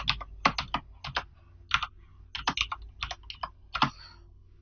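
Computer keyboard keys pressed in an irregular, halting string of keystrokes, some in quick runs, as a character is hunted for on the keyboard, typed and deleted.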